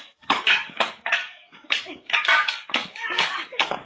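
Wooden sticks clacking against each other and against small hand shields in a mock stick fight, a quick irregular run of sharp knocks several times a second, with children's shouts mixed in.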